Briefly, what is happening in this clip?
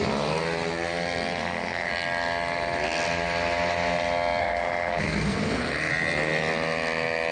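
Racing 130cc automatic scooters with single-cylinder engines revving hard as they pass, several times over. The engine note climbs as they accelerate and drops as they back off.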